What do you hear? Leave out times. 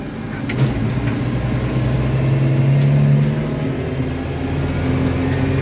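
Tractor engine running, heard from inside the cab.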